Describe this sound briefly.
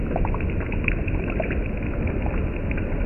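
Thick tamarind fish curry simmering in a pan, bubbling with many small irregular pops and plops over a steady low rumble.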